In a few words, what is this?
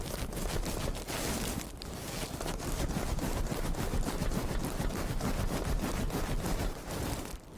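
fuel pump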